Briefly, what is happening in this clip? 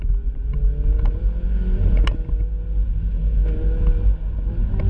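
Ferrari 488 Spider's twin-turbo V8 under way, its note climbing and dropping back again and again as the car pulls through the gears, over a heavy low rumble.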